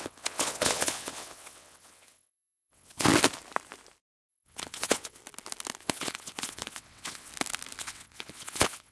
Foley Natural Ice Breaking Sequence Stereo
Sequence, Ice Breaking in Iceland.
Gear : Tascam DR-05
break, breaking, crack, cracking, crunch, crush, foley, ice, ice-crack, iceland, natural, scratch, smash, tascam, winter